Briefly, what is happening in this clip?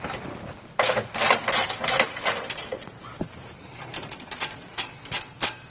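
Hand socket ratchet clicking in quick runs of strokes as the nuts holding the factory crossmember are backed off.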